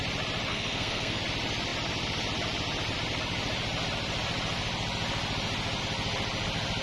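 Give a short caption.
Steady running noise of band sawmill machinery.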